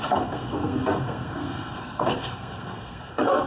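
Scattered knocks and clunks of hand tools on a car's hood hinge bolts as they are tightened, with two louder clunks near the end.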